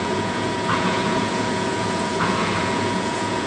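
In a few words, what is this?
range hood fan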